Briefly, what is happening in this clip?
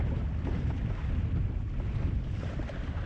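Steady wind buffeting the microphone over water rushing along the hull of a Musto Skiff sailing dinghy under way in a gusty breeze, with occasional splashes of spray.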